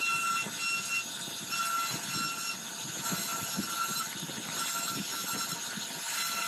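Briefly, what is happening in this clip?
CNC router spindle running with a bit cutting into a wooden board: a high steady whine that wavers as the bit bites, over a rough, uneven cutting noise.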